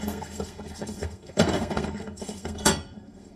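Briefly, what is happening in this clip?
Stirring at the stove: a red whisk working gravy in a small stainless saucepan and a silicone spatula stirring a thick, creamy turkey mixture in a skillet, giving irregular scraping and clinking.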